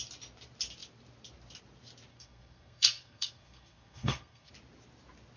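Small parts and tools handled on a rifle during reassembly: scattered light clicks and taps of metal and plastic, with a sharper click about two and a half seconds in and a duller knock about a second later.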